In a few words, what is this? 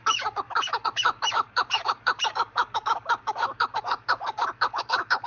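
chukar partridge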